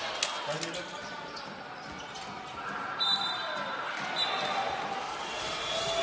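Basketball game sound on a hardwood court: sharp ball bounces in the first second, then short high sneaker squeaks, over a steady arena background noise.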